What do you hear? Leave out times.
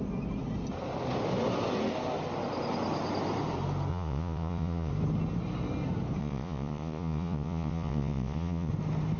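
Road traffic: engines running and vehicles passing.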